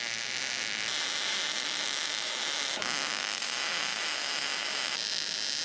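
Electric welding arc running one continuous bead: a steady crackling hiss, its texture shifting slightly a few times without a break.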